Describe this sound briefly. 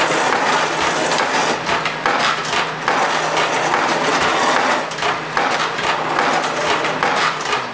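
Skew chisel cutting a spindle of kiln-dried yellow spruce spinning on a treadle lathe: a steady rough shaving and scraping, peppered with rapid ticks from the tool chattering, which the turner puts down to the dryness of the wood.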